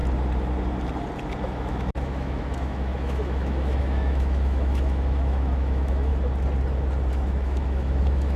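Steady outdoor background noise with a strong low hum, broken by a very brief dropout about two seconds in.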